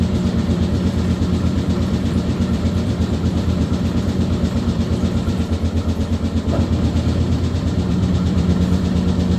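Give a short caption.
Maytag washing machine running steadily.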